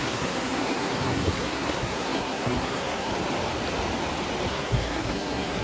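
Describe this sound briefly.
Brandenberger Ache, a fast Alpine river, rushing over rocks in rapids: a steady wash of water noise.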